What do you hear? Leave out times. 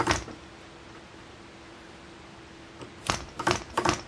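Clan 0.24 cc model diesel engine being flicked over by hand at its propeller, again and again.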